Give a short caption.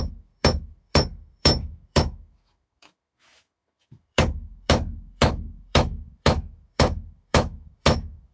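Blacksmith's hammer forging a plate of hot steel handle stock on an anvil.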